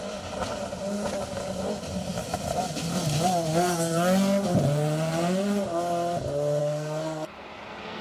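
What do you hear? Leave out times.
Rally cars, Mk2 Ford Escorts among them, driven hard one after another on a tarmac stage: engines revving up through the gears, dropping off under braking for bends and pulling away again.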